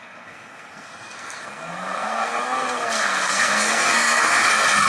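Mercedes-Benz W210 300 TD estate's 3.0-litre straight-six diesel revving hard as the car drifts on wet paving, its pitch rising and wavering as it comes closer. A loud rush of tyres sliding through standing water builds over it, loudest near the end.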